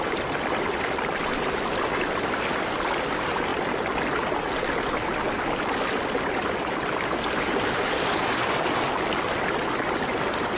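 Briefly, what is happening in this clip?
Steady rush of running water, swelling briefly louder now and then.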